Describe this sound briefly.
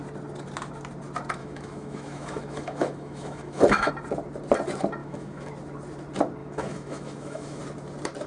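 Glass food-storage containers clinking and knocking against each other and the tabletop as they are unpacked, mixed with cardboard packaging being handled.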